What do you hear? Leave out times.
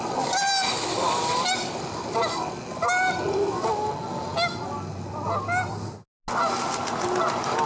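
Canada geese honking: many short calls, some singly and some in quick runs.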